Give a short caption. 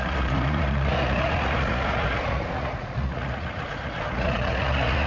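Kubota L4708 tractor's four-cylinder diesel engine running under load as its front blade pushes soil and grass. The engine note shifts up and down several times, with a whine above it that wavers in pitch.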